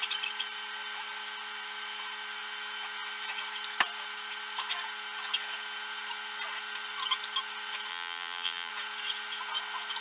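Braided cable sleeving handled and worked over a wire by hand, giving irregular small rustles and crackling clicks, with one sharper click about three and a half seconds in. A steady low hum runs underneath.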